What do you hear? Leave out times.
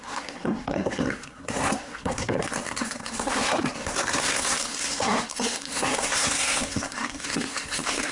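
Boxes of Panini Prizm hockey cards being opened and their wrapped packs handled: irregular crinkling and rustling of cardboard and pack wrappers, with many light clicks and knocks.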